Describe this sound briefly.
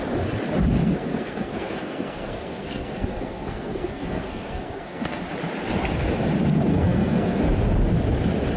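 Wind buffeting the microphone in uneven gusts over a steady wash of the sea.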